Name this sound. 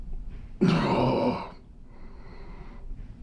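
man groaning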